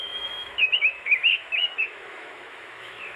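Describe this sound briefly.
Red-billed leiothrix (Pekin robin) singing a fast, near-continuous run of chattering, warbled whistled notes.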